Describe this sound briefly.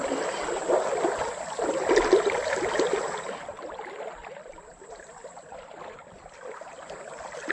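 Rushing water of a fast-flowing river, swelling and fading, with a thin steady high tone throughout.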